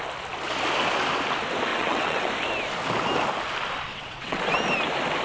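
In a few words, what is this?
surf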